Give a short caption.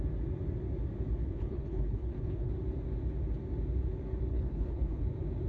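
Airliner cabin noise on the descent: a steady low rumble of jet engines and rushing air heard from inside the cabin.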